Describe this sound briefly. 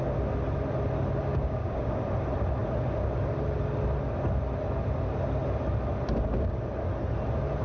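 Car driving along a road: a steady low rumble of engine and road noise with a faint hum that shifts slightly in pitch now and then.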